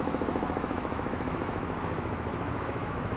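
Antonov An-70's Progress D-27 propfan engines running, their counter-rotating eight- and six-blade propellers giving a steady drone with a fast, even chopping beat.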